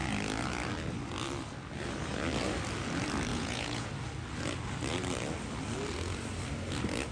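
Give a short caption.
Several supercross dirt bikes running on the track, their engines revving up and easing off, rising and falling in loudness.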